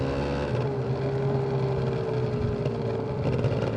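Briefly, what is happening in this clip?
Kawasaki Ninja 150RR two-stroke single-cylinder engine and exhaust, heard close up from beside the exhaust while riding. The engine pitch rises and falls repeatedly with throttle and gear changes.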